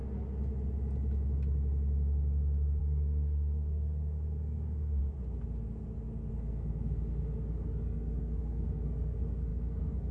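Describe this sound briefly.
Diesel engine of a 2014 Temsa Safari HD coach droning steadily, heard from inside the passenger cabin while it cruises, mixed with road noise.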